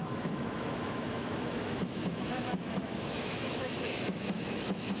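Tokaido Shinkansen bullet train pulling out of the station, its cars running past close by with steady wheel and running noise. A hiss builds near the end as it gathers speed.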